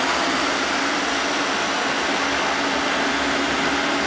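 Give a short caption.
Shark robot vacuum running: a steady whirring hiss from its motor and brushes, with a low, even hum underneath.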